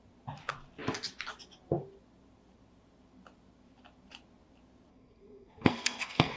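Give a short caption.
Small cardstock butterfly wing pieces and a plastic glue bottle being handled close up.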